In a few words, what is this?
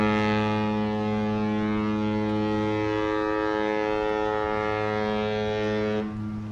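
ship horn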